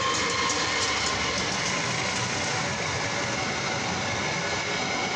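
Diesel locomotive and passenger coaches rolling across a level crossing, with a steady rumble of wheels on the rails.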